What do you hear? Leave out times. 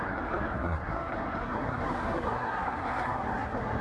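Steady road and wind noise of a car driving at highway speed, heard from inside the cabin.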